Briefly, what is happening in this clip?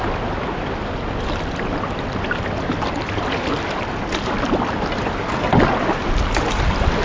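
River water rushing steadily past a whitewater kayak, with a few short splashes of the paddle blade dipping in.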